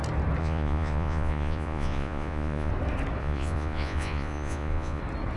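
Cats crunching dry kibble, many small sharp clicks, over a steady low rumble of traffic.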